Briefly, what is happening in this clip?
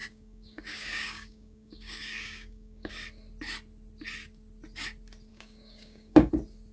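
Hand work on a bench as MDF squares are glued and pressed onto an oak board.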